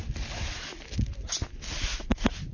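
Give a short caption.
Wheat grain rustling and sliding in a woven basket tray as it is shaken and sifted by hand.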